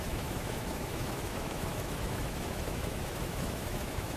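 Steady rain-like noise: an even, dense hiss with a low rumble beneath it.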